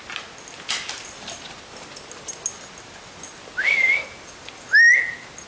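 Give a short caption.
A dog playing with a barking toy ball.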